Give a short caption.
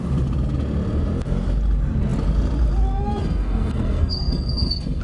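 Small engine of a three-wheeled Piaggio Ape-type microvan running with a steady low rumble as it pulls away and drives along the road.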